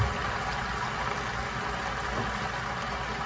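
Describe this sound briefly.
Leafy greens cooking in a hot nonstick frying pan: a steady sizzling hiss of steam and liquid.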